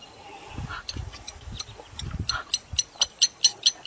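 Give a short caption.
Wild animal calls.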